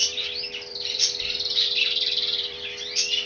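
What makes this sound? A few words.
finch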